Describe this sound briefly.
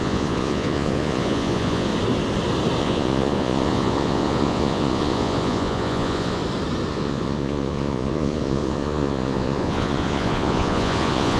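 Surf breaking and washing up a sandy beach, mixed with wind on the microphone: a steady, loud rushing.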